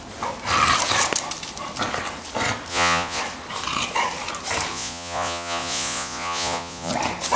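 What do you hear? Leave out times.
Two chow-type dogs play-fighting, a dense, irregular run of short mouthy vocal noises and scuffles.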